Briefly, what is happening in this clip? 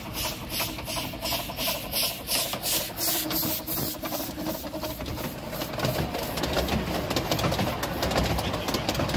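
A 12¼-inch gauge miniature steam locomotive approaching and passing close by, its steam exhaust chuffing in a quick even rhythm that grows louder as it nears.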